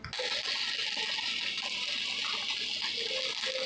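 A buttered sandwich frying in a pan, a faint steady sizzle that starts after a split second of silence.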